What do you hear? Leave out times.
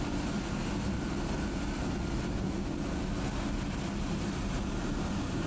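A ferry's engines droning steadily with a faint hum tone, under a loud, even rush of wind and water.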